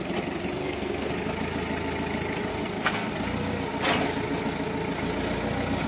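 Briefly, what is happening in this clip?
Linde forklift engine running and changing speed as the truck manoeuvres, with its pitch wavering up and down.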